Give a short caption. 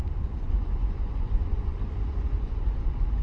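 Steady low rumble of wind buffeting the microphone, with a faint even hum from a large container ship passing close by.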